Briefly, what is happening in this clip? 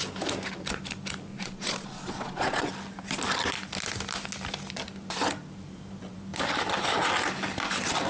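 Camera packaging being unboxed.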